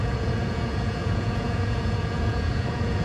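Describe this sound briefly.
Long freight train running past, a steady rumble with a constant drone over it that does not change.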